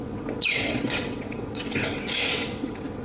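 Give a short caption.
Soda slurped through a plastic straw from a nearly empty glass: several short, noisy sucks as the straw draws at the bottom of the glass.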